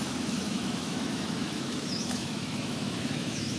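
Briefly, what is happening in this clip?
Steady low outdoor rumble.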